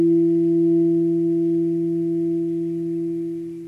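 Two tenor saxophones holding a soft, steady low note in octaves, with almost no breath noise, that dies away near the end.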